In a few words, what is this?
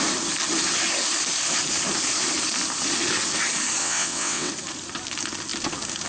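fire hose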